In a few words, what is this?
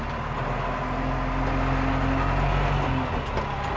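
tractor engine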